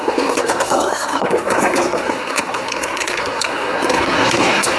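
Footsteps on gravel and scattered light knocks and clicks of hand tools being picked up and set down.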